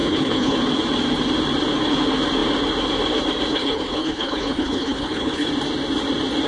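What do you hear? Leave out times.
Freight train's tank cars and autoracks rolling past, a steady rumble of steel wheels on the rails with no break.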